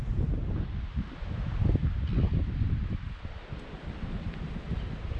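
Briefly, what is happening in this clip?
Wind buffeting the camera microphone.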